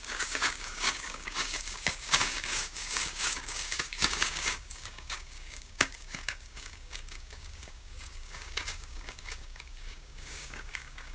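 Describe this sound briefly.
Sparkler packaging being handled.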